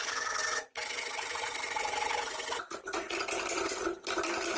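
Hand tools working a maple axe handle: a steady rubbing scrape on the wood, then from about three seconds in a quick run of short metal hand-plane strokes across the handle's edge.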